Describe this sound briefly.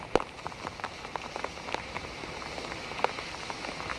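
Heavy rain falling on a flooded street, a steady hiss with many close, sharp drop hits.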